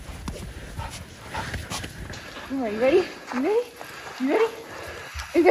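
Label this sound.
dog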